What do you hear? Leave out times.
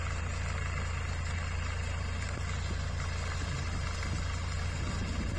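Massey Ferguson 7250 DI tractor's three-cylinder diesel engine running steadily under load while it pulls a round straw baler, with a constant low drone.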